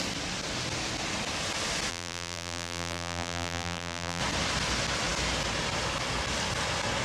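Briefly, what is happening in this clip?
Traffic on a rain-soaked road: a steady hiss of tyres on the wet pavement, growing gradually louder as a line of semi trucks draws near.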